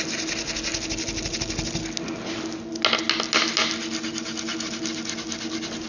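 A paintbrush dry-brushing paint onto a watercolor-paper bow tie: a faint, fast scratchy rubbing, then a handful of sharp taps about three seconds in.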